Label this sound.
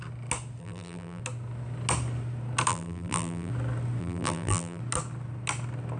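spinning tops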